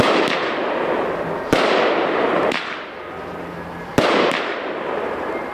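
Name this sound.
firework cake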